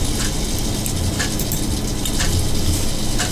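Light, irregular ticks of a computer mouse clicking at a desk, over a steady low hum.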